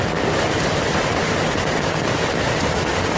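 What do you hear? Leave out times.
Steady rain falling, with many separate raindrops ticking on surfaces.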